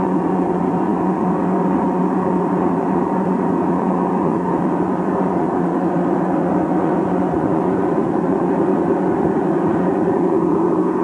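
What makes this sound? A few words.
outboard motor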